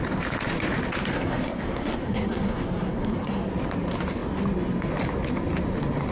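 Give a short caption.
A sheet of A4 paper being folded and creased by hand in origami: irregular, faint crinkling and rustling with many small sharp crackles as the folds are pressed flat.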